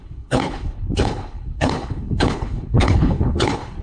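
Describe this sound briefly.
Wilson Combat EDC X9 9mm pistol firing a string of ten shots of Black Hills 115-grain EXP hollow points.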